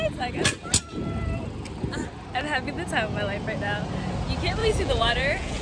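A woman's excited wordless vocalizing, wavering squeals and laughs, over a heavy low rumble of wind on the phone's microphone as she rides a bicycle. Two sharp clicks about a second in.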